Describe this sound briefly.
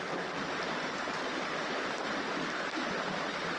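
River water rushing steadily, with a few faint sharp clicks.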